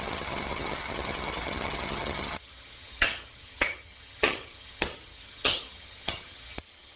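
A dense, rough rumbling noise for about three seconds, then it cuts to a low hum with six sharp snaps, one a little over every half second.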